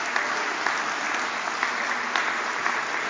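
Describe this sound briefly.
Audience applauding steadily: dense, even clapping.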